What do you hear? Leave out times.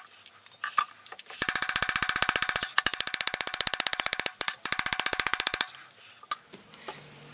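A small power grinding disc runs against the cleaver's handle.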